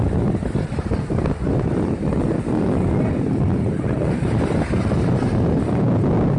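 Wind buffeting the phone's microphone with a loud, steady rumble, over the wash of small waves breaking on the shore.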